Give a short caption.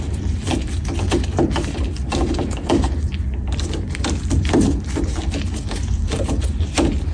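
Hand screwdriver turning a long doorknob mounting bolt through the knob's rose into the other side: irregular small metallic clicks and scrapes as the bit works in the screw head.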